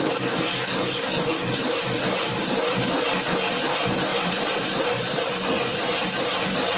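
A small block of angsana (sono kembang) wood rubbed quickly back and forth on cloth-backed sandpaper for finish sanding: a steady, loud rasping hiss that stops abruptly near the end.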